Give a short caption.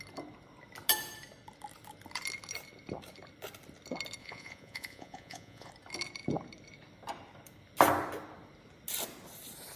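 Scattered light clinks of chopsticks and a spoon against a ceramic noodle bowl, mixed with ice clinking in a glass of water, some clinks ringing briefly.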